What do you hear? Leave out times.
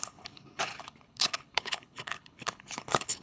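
Trading-card pack wrappers crinkling and tearing open.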